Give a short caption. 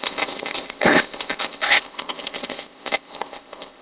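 A small screwdriver driving metric M3 screws into a 3D-printed plastic bracket, with scattered clicks and scrapes as the plastic parts are handled.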